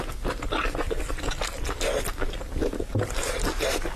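Close-miked chewing of grilled sausage: an irregular run of short mouth clicks and smacks, the loudest a little after three seconds in.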